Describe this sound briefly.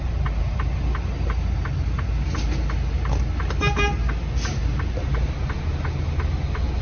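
Truck engine rumbling steadily, with a fast, even ticking throughout.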